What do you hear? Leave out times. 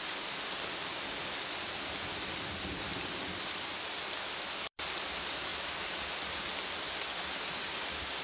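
Steady rain falling on broad plant leaves, an even hiss of many drops.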